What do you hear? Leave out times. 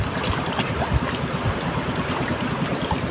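Wind buffeting the microphone outdoors: a steady, low rumbling rush.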